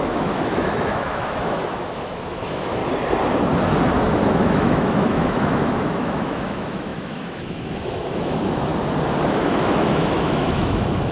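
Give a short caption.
Atlantic surf breaking and washing up a sandy beach.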